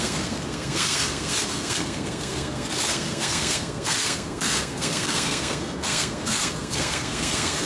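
Sheets of glossy wrapping paper rustling and crinkling as they are handled and folded, in short irregular crackles.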